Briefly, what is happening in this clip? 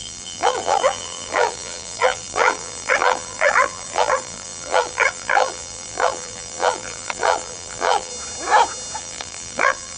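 Dobermans barking over and over, short sharp barks coming in irregular runs with brief pauses between.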